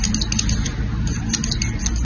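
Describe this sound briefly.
Copic marker nib scratching on paper in quick, short strokes, the strokes coming in rapid clusters with brief pauses between them.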